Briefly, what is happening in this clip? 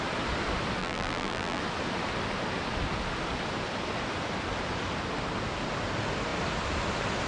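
Steady, even rushing noise with no pitch or rhythm, holding at much the same level throughout.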